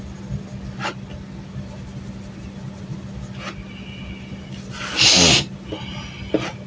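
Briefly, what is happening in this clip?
Pencil lightly scratching on paper on a clipboard, faint, over a low steady hum.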